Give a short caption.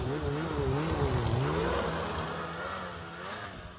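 Polaris RMK Khaos Boost's turbocharged 850 two-stroke snowmobile engine being ridden in deep snow, its revs rising and falling over and over with the throttle.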